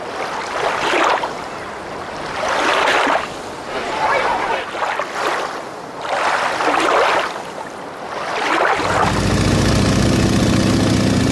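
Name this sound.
water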